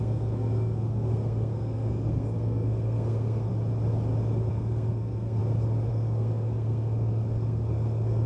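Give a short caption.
Cabin noise of a Bombardier CRJ-900 at cruise: the steady low drone of its rear-mounted General Electric CF34 turbofans and the rush of airflow, with a faint steady high whine.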